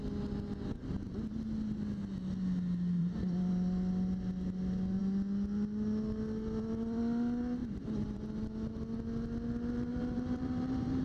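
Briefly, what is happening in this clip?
Suzuki GSX650F's inline-four engine running under way, with wind rushing over the microphone.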